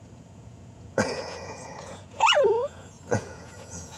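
Small black-and-tan dog vocalizing back at its owner: a sudden short huff about a second in, then a brief whining yowl that falls in pitch, followed by a couple of faint clicks.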